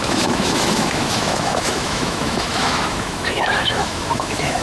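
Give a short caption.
Low whispering close to the microphone over faint, irregular clicking and crunching: a beaver gnawing bark off a branch.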